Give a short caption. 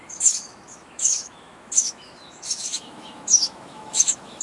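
House sparrow nestlings begging for food from a parent.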